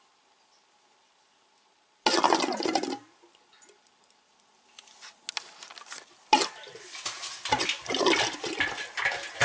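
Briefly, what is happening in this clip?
Water gushing and splashing out of an old well pressure tank's outlet onto a concrete floor as the tank drains, in three spells.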